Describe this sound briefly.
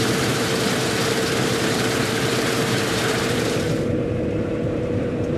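Claas Lexion 560 Terra-Trac combine harvester running steadily while threshing barley, a constant engine drone with a high whine, heard muffled from inside the cab.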